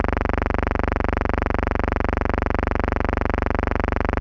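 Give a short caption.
A steady, unchanging electrical buzz made of many evenly spaced tones.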